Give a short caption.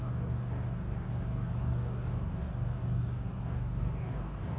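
Steady low mechanical hum, unchanging throughout.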